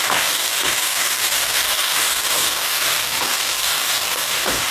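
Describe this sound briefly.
Wet spinach leaves frying in hot olive oil in a pan: a loud, steady sizzle that eases a little as the leaves wilt.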